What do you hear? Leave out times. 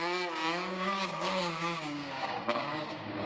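A competition car's engine being driven hard around a tight timed course, revving up and dropping back again and again through quick gear changes.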